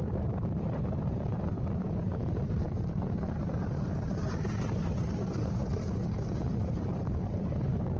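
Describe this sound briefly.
Royal Navy Lynx helicopter lifting off from a hover and climbing away: a loud, steady rotor and turbine noise, heavy in the low end.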